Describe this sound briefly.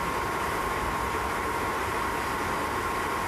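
Lagun FTV-2 CNC mill running: a steady machine hum with a whine over a noisy bed.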